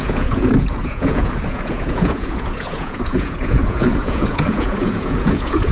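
Wind buffeting the microphone and water slapping the hull of a small open fishing boat at sea, with irregular knocks and one louder thump just under half a second in.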